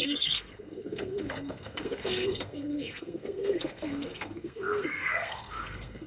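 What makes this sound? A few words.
pigeon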